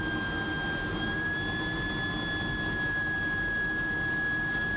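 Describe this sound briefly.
Boeing 767-400's turbofan engines heard from inside the cabin on approach: a steady loud rush with a high whine on top.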